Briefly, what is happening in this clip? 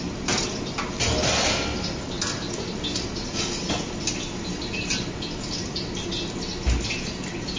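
Paneer papad rolls deep-frying in hot oil in a wok: a steady bubbling sizzle, with the wire spider skimmer clinking against the pan now and then.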